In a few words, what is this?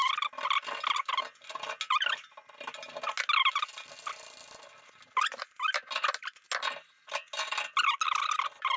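pipe fittings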